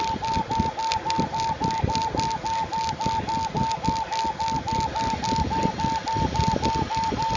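Laser engraver at work: the head sweeps rapidly back and forth, its drive whining in a steady tone that dips at each reversal several times a second, with ticking and a light rattle from the moving gantry.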